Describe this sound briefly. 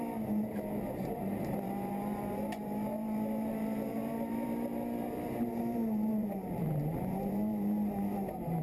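Renault Clio rally car's engine, heard from inside the cabin, driven hard.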